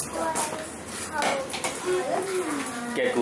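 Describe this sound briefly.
Young children's voices speaking quietly.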